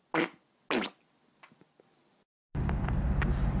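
A man making two short mouth noises in imitation of a fish drinking water. About a second later the sound drops out, and near the end a steady low outdoor background noise begins.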